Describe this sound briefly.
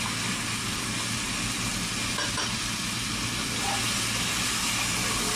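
Vegetables sizzling steadily as they stir-fry in a stainless steel wok.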